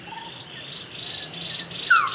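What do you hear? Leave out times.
Tropical forest ambience.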